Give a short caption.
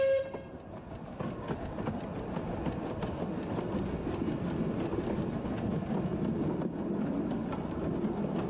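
Small 0-4-2T steam tank engine running along the track, heard close from low on the engine: a steady rumble with wheels clacking over the rail joints and a thin high squeal that comes and goes.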